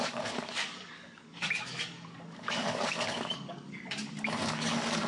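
Earth being dug and shifted in a tunnel: about four scraping, pouring rushes of soil, roughly a second and a half apart, over a faint steady low hum.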